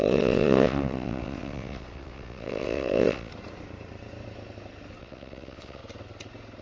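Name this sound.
dirt bike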